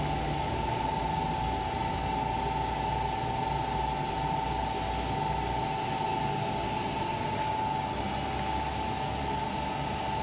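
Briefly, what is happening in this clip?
Steel-wire spiral scourer making machine running.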